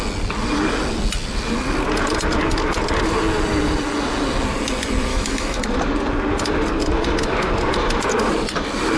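Mountain bike rolling around a dirt BMX track: wind rushing over the microphone, a tyre hum that rises and falls with speed, and scattered clicks and rattles from the bike.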